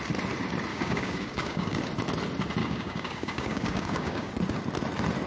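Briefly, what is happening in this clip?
Fireworks going off nonstop from a large fire: dense, overlapping bangs and crackling that never let up.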